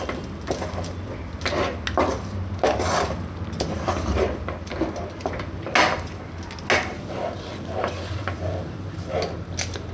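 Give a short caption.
Spatula scraping and knocking against a pan while stirring a thick cashew paste in sugar syrup, with several sharper knocks spread through. The paste is being cooked down until it thickens.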